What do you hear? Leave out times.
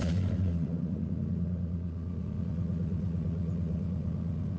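Chevrolet Silverado pickup engine starting, heard at the tailpipe.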